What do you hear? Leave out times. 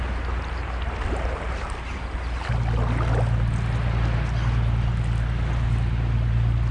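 Steady low wind rumble on an action camera's microphone, with small waves lapping around the rocks.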